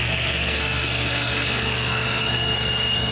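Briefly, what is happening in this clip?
Table saw ripping a Douglas fir 2x4 lengthwise along the fence, with a steady high whine from the spinning blade.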